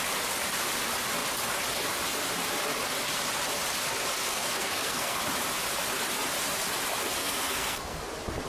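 Waterfall rushing at close range, a dense, even noise loud enough to drown out voices. About a second before the end it drops to a quieter rush with a few low knocks.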